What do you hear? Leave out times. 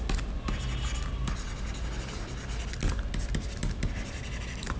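Stylus tapping and scratching on a tablet screen during handwriting: light, irregular clicks over a faint low hum.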